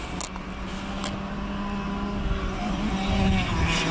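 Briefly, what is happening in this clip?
Several cadet racing karts' small two-stroke engines running at racing speed, their pitches wavering up and down as they rev through the corners.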